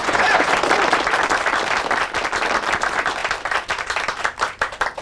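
A small crowd applauding, dense at first, then thinning to a few scattered separate claps before stopping abruptly.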